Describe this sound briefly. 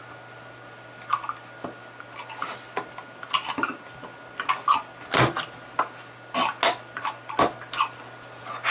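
Mac Mini's plastic casing being pressed and worked back together: a run of small plastic clicks, creaks and scrapes as the case's inner hooks catch.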